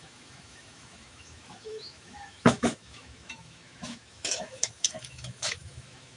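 Fire in a small metal cookstove crackling under a wok of vegetables: a handful of sharp, irregular cracks and pops between about two and a half and five and a half seconds in, the first the loudest.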